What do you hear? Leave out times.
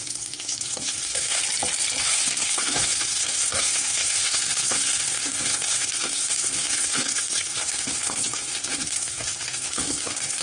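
Green chillies sizzling as they fry in a little hot oil in a nonstick kadai, stirred and scraped with a wooden spatula.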